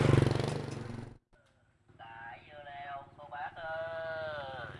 Sound effects > Vehicles
Xe Máy Vĩnh Khánh - Motorcycles 2025.01.16 14:25
Motorcycle trafic. Record use Zoom H4n Pro 2025.01.16 14:25
motor, engine, drive, motocycle